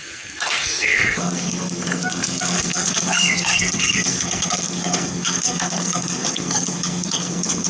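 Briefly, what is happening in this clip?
Fried bitter gourd strips crackling in hot oil in a metal pan while a metal spatula stirs them, over a steady low hum.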